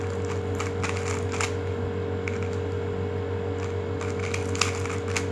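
Stickerless 3x3 speedcube turned quickly by hand through a nine-move algorithm, its plastic layers clicking and clacking in quick bursts of turns with short pauses between, over a steady low hum.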